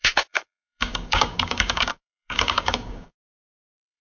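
Typing on a computer keyboard: a few quick keystrokes early on, then two short runs of rapid key clicks about a second long each, with a pause between them.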